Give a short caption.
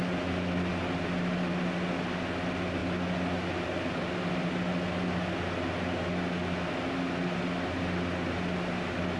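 Fan running on a strong setting: a loud, steady rush of air over a low, even motor hum.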